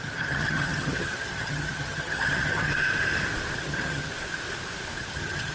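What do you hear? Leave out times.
Water noise and splashing as a hooked fish is fought through shallow reef water, under a steady high whine.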